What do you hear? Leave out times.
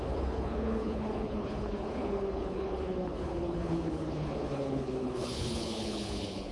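Metro train in an underground station: a steady rumble of wheels and running gear.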